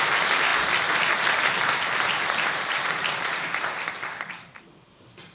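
Audience applauding with many hands clapping, the applause dying away about four to five seconds in.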